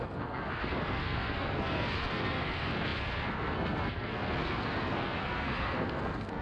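Loud wind buffeting a helmet or bar-mounted action-camera microphone, mixed with the knobby tyres and frame of a Specialized Stumpjumper 29 mountain bike rolling and rattling over dry dirt at downhill race speed. The rush eases a little near the end.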